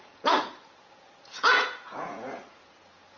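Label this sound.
dog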